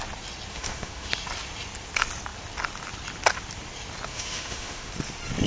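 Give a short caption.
Footsteps of a person walking on a paved path, with short bird chirps now and then over a faint outdoor rumble.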